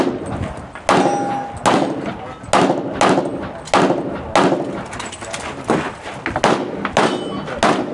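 Semi-automatic pistol fired in a string of about a dozen shots at uneven spacing, roughly one every half to three-quarters of a second, each shot with a short echoing tail.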